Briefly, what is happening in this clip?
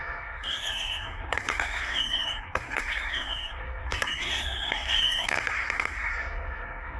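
Orion's Belt 300 single-ignition firework cake firing whistling, crackling missiles.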